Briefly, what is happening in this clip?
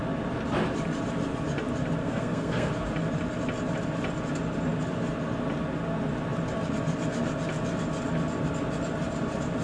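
Wire whisk scraping and ticking against a stainless steel sauté pan as pan gravy is whisked to work out the lumps, over a steady mechanical hum.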